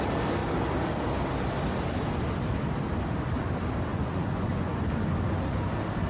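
Tram running along street tracks and moving away, a steady rumble that slowly eases, mixed with passing road traffic.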